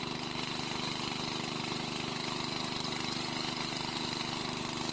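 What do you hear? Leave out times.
Small single-cylinder petrol engine of a portable water pump running steadily at constant speed, pumping water out of a muddy pond.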